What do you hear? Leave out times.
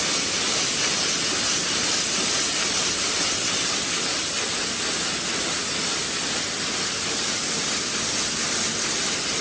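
Shrink-sleeve labeling line running.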